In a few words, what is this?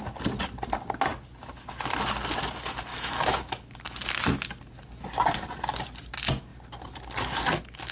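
plastic wrapper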